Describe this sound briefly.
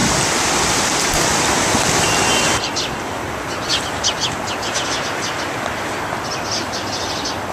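A shallow stream running with a steady rush of water.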